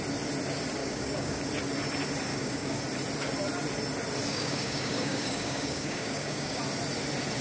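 Steady drone and hum of plywood-mill machinery running, holding an even level.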